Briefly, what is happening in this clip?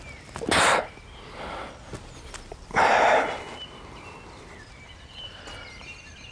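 A man breathing hard through a set of slow chin-ups: four forceful breaths out.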